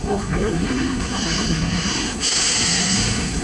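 A dog panting, with a louder hissing burst of noise lasting about a second near the end.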